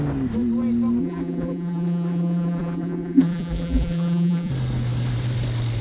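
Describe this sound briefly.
Can-Am Maverick X3's turbocharged three-cylinder engine heard from the cab while driving a dirt trail, its pitch rising and falling again and again as the throttle is worked.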